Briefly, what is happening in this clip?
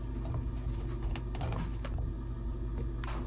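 RIDGID RP 241 compact press tool crimping a press fitting onto copper pipe. A few light clicks and knocks come first as the jaw is set.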